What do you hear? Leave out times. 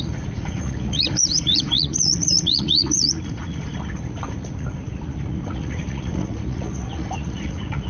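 Cinereous tit (gelatik batu) calling.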